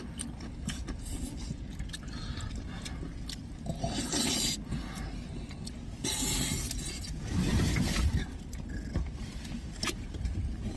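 Eating sounds: jjajangmyeon (black-bean noodles) slurped and chewed, in a few short noisy bursts about three and a half, six and a half and seven and a half seconds in.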